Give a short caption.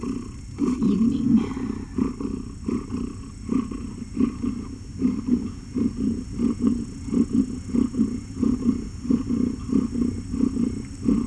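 Nursing mother cat purring loudly right at the microphone, a continuous low rumble that swells and fades in quick, even pulses.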